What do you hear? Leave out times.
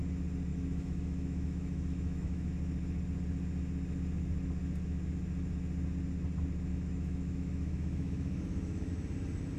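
AKN diesel railcar running along the track.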